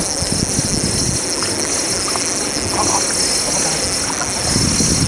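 Wind buffeting the microphone as an uneven low rumble that eases off in the middle and picks up again near the end, over a steady high hiss, with a few faint light ticks in between.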